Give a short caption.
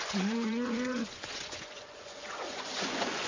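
Two drawn-out whining calls from a brown bear cub.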